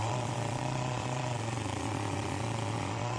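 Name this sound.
chainsaw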